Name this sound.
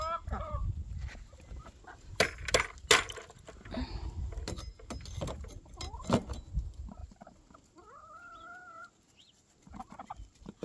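chicken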